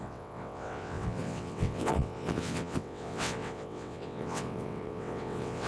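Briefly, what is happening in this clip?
Handling noise on a phone's microphone as it is carried and swung about.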